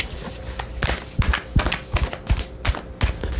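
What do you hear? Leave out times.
A deck of oracle cards being shuffled by hand.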